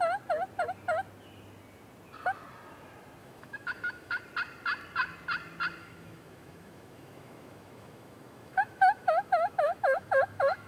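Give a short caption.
Turkey yelping: three runs of about ten to fourteen quick, evenly spaced yelps each.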